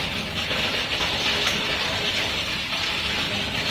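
Water gushing steadily from the running well pump's pipe into and around the blue plastic water tank.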